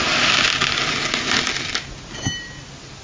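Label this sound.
kinetic sand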